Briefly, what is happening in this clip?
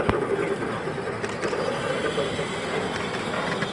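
Radio-controlled monster trucks running on a dirt track, their motors and drivetrains going steadily under the tyre noise.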